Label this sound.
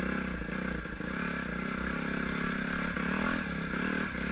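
dirt bike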